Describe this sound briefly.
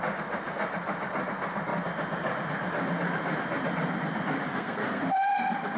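Steam locomotive approaching under power, its exhaust beating in a quick, steady rhythm.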